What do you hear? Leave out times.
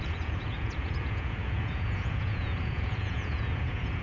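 Airbus A340 airliner's four jet engines running with a steady rumble and hiss as it rolls along the runway, with faint high chirps over it.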